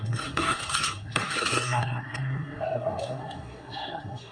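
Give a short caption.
Fork and spoon clinking and scraping against a plate as instant noodles are scooped up and eaten, in scattered sharp clicks.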